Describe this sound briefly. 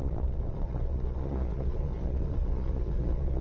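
Steady low rumble of wind on a bike-mounted action camera's microphone, together with a fixed-gear track bike's tyres rolling at speed on wooden velodrome boards.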